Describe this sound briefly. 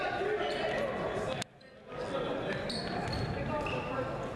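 Basketball bouncing on a hardwood gym floor during play, with voices of players and spectators calling out throughout.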